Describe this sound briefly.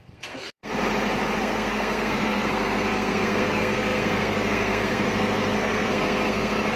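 Four-cylinder R4105ZDS diesel engine of a Maxtron MI 58 TD generator set running steadily at its rated 1500 rpm.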